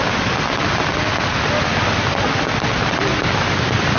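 Steady rain falling on forest leaves and leaf litter, with sharp drips striking close by every so often.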